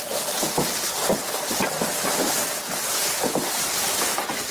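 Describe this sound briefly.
A plastic garbage bag rustling and crinkling in bursts as it is handled and lifted out of an automatic cat litter box's waste drawer, with plastic knocks and clicks from the drawer.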